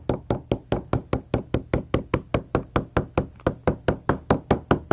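Rawhide mallet tapping lightly and rapidly on a sewn leather holster on a stone slab, about five even knocks a second, tamping down the stitch line to sink the thread into its groove.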